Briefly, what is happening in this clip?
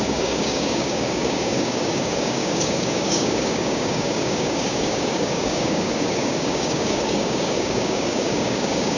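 Steady rushing of a river running close by.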